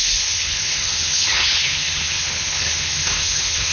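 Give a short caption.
Standing steam locomotive hissing steadily as steam escapes.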